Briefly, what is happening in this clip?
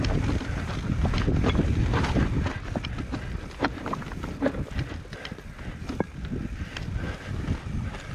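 Wind buffeting the microphone of a mountain bike descending fast over rocky ground, with frequent clicks, knocks and rattles from the Commencal Meta Trail 29 full-suspension bike as its tyres hit rocks and steps.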